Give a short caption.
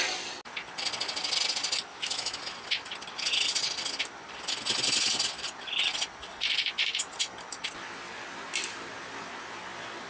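Angle grinder with a cut-off disc cutting a slot into a steel pipe.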